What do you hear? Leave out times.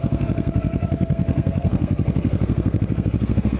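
Kawasaki Ninja 650R's parallel-twin engine ridden at low speed.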